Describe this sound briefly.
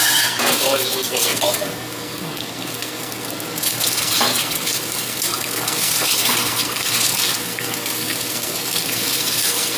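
Metal utensils clattering and scraping against steel pans and a griddle, with eggs frying and sizzling on the flat-top, over a steady low hum.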